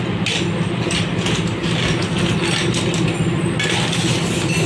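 Lightweight tripod stand being handled and folded: scattered sharp clicks and rattles from its leg sections and clamps, busier near the end, over a faint steady hum.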